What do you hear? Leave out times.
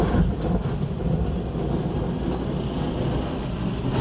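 Audi car being driven, heard from inside the cabin.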